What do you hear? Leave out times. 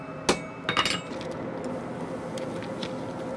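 Hand hammer striking hot iron on an anvil, quick irregular blows.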